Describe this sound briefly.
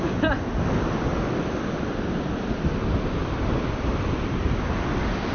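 Ocean surf washing onto the beach, mixed with wind buffeting the microphone: a steady, even rush of noise.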